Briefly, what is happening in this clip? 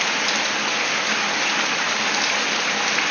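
Heavy rain falling on concrete paving stones and the leaves of a shrub.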